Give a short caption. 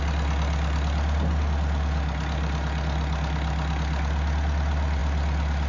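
Massey Ferguson EX50 loader tractor's engine running steadily.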